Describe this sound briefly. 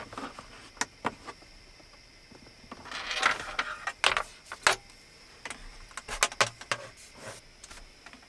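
Hands setting up a tablet in its keyboard case and handling charging cables.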